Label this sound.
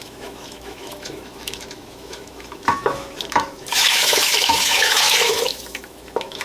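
pouring liquid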